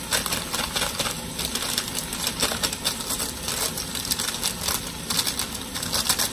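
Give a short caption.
Spatula stirring chopped tomatoes, onions and ground spice masala in a pot, with irregular rapid scrapes and clicks against the pan.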